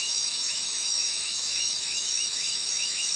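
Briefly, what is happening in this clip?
Night insect chorus of crickets and other insects: a dense, steady, shrill trilling, with a fast unbroken run of short falling chirps beneath it.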